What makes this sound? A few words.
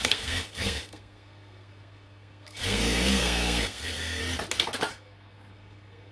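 sewing machine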